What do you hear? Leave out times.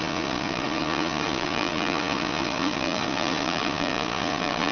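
Bus engine droning steadily while the bus drives along the road, heard from inside the driver's cab over constant road and wind noise.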